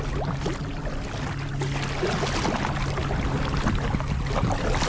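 Water splashing and dripping around a kayak as it is paddled on the sea, in irregular small splashes. A steady low hum runs underneath.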